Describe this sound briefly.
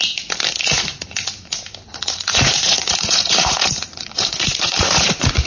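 Foil Pokémon booster pack wrapper being torn open and crinkled by hand: dense crackling rustle of the foil.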